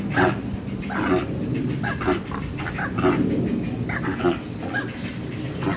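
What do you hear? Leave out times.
Great white pelicans at a nest with a downy chick, giving a string of short, rough, pitched calls with clicks and knocks between them.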